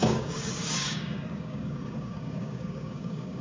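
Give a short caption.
Gas burner of a Blackstone pizza oven running steadily on high.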